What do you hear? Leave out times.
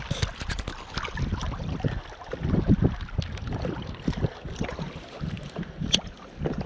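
Wind buffeting the microphone in uneven gusts.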